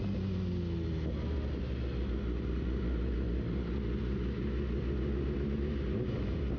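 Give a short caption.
BMW S1000RR and M1000RR inline-four engines running through Akrapovič exhausts while riding, revving up and down with the pitch rising and falling again and again.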